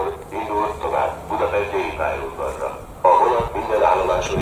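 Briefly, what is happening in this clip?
Railway station public-address announcement in Hungarian, a voice over the platform loudspeakers announcing a train.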